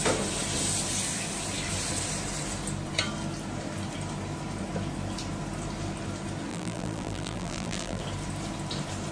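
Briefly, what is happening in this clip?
Water sounds over a steady hum: chicken soup bubbling in a stainless steel pot.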